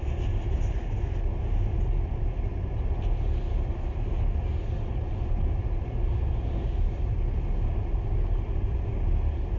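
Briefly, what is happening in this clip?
Steady low rumble of a moving passenger train heard from inside the carriage, its wheels running on the rails.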